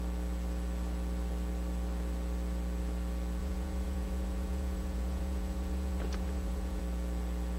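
Steady electrical mains hum, with a faint click about five and a half seconds in.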